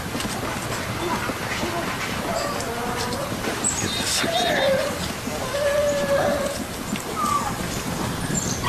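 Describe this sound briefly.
Dogs barking and yelping after squirrels in the trees: a scattered string of short calls.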